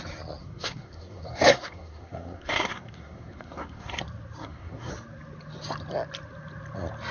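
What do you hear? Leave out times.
A large and a small dog swimming in a lake, paddling and splashing, with short sharp splashes throughout.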